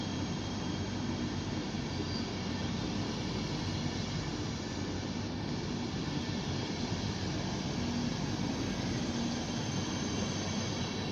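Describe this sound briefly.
PKP Intercity passenger coaches rolling past along a station platform: a steady rumble of wheels on rails.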